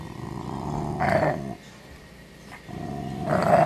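A dog growling while it holds a chew bone in its mouth, guarding it from someone trying to take it away. Two low growls, the second starting about three seconds in and louder than the first.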